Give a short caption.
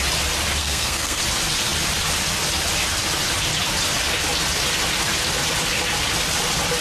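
Shower running steadily, a constant hiss of water spraying onto the bathtub floor and swirling down the drain.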